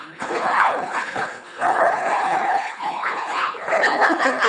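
An adult American bulldog and a bulldog puppy play-fighting, with repeated growls and barks and a quick run of short barks or yips near the end.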